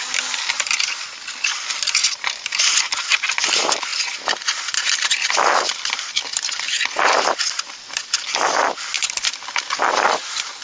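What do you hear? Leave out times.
Hands bending a fabric-covered wire over a sheet of paper: irregular rustling, crackling and small clicks of cord and wire on paper.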